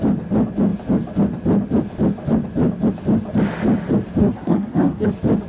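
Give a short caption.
Steam locomotive A428 running under steam.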